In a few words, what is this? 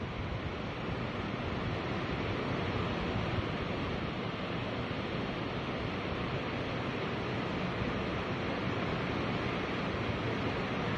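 rain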